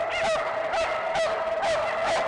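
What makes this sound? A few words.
dog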